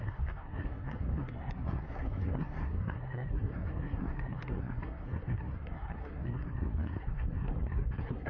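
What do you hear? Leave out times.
Wind buffeting the microphone of a head-mounted action camera as the wearer moves, a dense low rumble with scattered light clicks and knocks.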